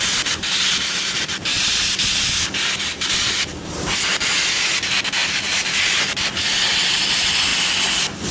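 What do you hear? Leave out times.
Angle grinder grinding steel on a truck's rear axle housing.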